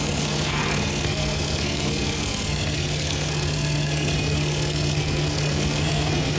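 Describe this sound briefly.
Honda Insight ZE2's 1.3-litre LDA four-cylinder engine idling steadily.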